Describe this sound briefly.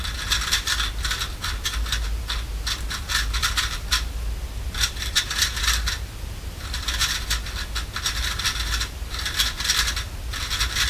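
Plastic 3x3 Rubik's cube being turned rapidly in the hands.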